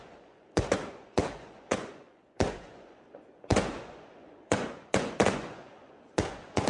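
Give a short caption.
A 130-shot Zena Kracherblitz compound fireworks cake firing shot after shot.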